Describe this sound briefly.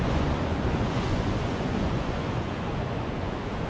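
Ocean surf breaking and washing over sea rocks, a steady rushing with wind on the microphone.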